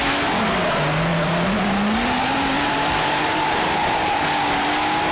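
Turbocharged BMW M30 straight-six of an E30 drift car at high revs, over the hiss and squeal of the rear tyres sliding sideways. The revs dip about a second in, then climb back and hold high.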